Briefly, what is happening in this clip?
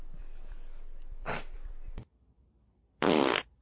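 A dog's fart.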